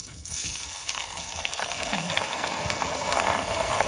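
Hot oil sizzling and crackling as a dry piece of homemade rice snack is dropped into it to fry and puff up. The sizzle starts just after the piece goes in and builds within the first second, then holds steady.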